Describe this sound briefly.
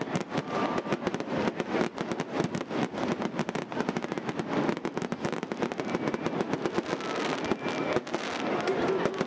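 Aerial fireworks show.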